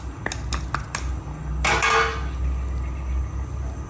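Kitchen utensils clattering: a few light clicks, then a louder knock and clatter about two seconds in, as chopsticks and a small plastic container are handled against a steel pot, over a low steady hum.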